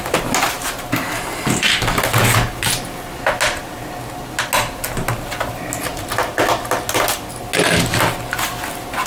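Scattered small clicks, taps and knocks of hands working screws out of the plastic underside of a Dell Inspiron N5010 laptop and handling its case, with a louder clatter about seven and a half seconds in.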